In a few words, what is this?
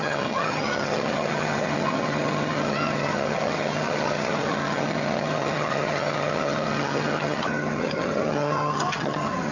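hydraulic power unit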